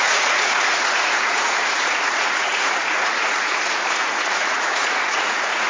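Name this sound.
applause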